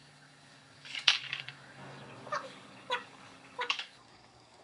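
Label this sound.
puppy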